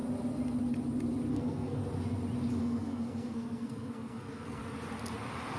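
A motor vehicle engine running with a steady low hum, and a rush of noise swelling near the end.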